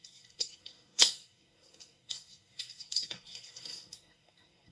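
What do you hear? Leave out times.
Small hot sauce bottle being opened by hand: scattered small clicks and faint scratching of its cap and seal.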